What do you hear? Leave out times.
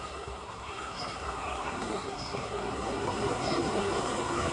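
ICF Medha electric multiple unit train approaching, the rumble of its wheels on the rails growing steadily louder.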